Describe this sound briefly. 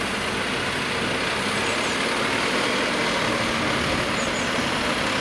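Garbage truck's diesel engine running steadily.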